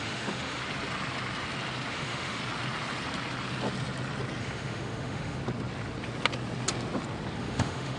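Steady road and engine noise heard inside a slowly moving car, with a low hum underneath. A few sharp clicks come in the last couple of seconds.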